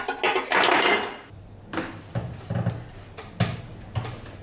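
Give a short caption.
Dishes and a large metal serving tray clattering as food is set out on a kitchen counter.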